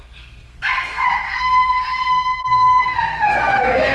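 A woman imitating a dog: a long, steady howl starting about a second in, breaking into shorter cries that slide downward near the end.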